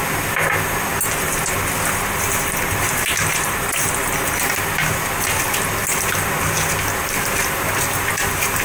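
Hand rubbing salt and turmeric into raw rohu fish pieces on a steel plate: soft wet squishing with scattered light clicks and taps, over a faint steady low hum.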